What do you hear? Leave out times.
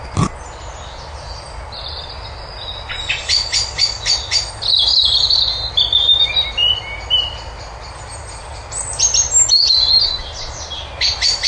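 Wild songbirds singing and calling in bursts, with short fast trills among the chirps, over a steady background hiss.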